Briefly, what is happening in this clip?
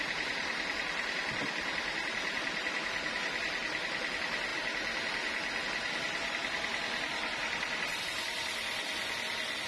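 Band sawmill's blade running and cutting lengthwise through a teak log: a steady, loud mechanical rush with a high whine in it.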